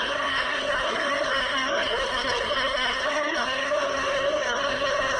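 Traxxas Summit RC truck's electric motor and drivetrain whining at a nearly steady pitch as the truck drives through floodwater, the pitch sinking slightly toward the end.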